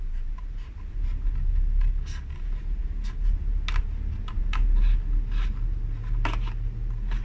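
Small scissors snipping through paper in short cuts around a curve: a run of light, irregular snips, the sharpest about four and six and a half seconds in.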